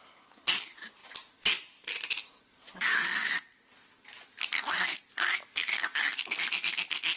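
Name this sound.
dog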